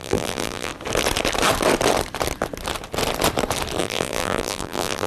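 A needlepoint kit's packaging bag crinkling and crackling as it is pulled open by hand, in irregular sharp crackles, the loudest about four seconds in.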